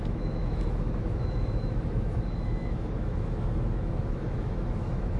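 Steady low rumble of a vehicle on the move: engine and road noise mixed with wind, starting a moment in after a brief silence.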